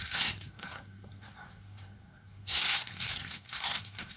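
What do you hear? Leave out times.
Scattered scrapes and clicks of a utensil working a bowl of cream mixture by hand.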